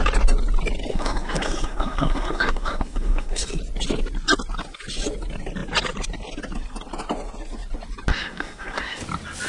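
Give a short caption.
Pigs grunting around a feeder.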